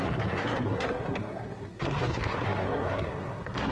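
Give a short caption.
A battery of 90mm anti-aircraft guns firing.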